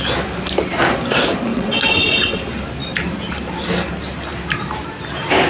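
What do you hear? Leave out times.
Close-up wet eating sounds: chewing and lip-smacking on fish and rice, with squelches from fingers working rice into curry gravy, in a run of short clicks and smacks.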